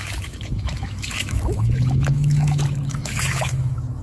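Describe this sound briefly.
Rubber boots squelching and splashing step after step through waterlogged mud and puddles, with a low steady hum underneath.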